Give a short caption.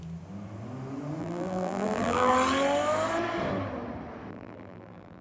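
Ferrari 812 Superfast's naturally aspirated V12 accelerating hard in one long pull.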